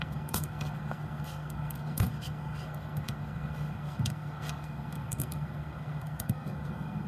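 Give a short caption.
Small plastic building bricks clicking as they are handled and snapped together.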